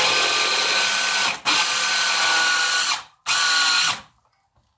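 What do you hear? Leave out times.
Electric hand blender with its chopper attachment grinding walnuts in pulses.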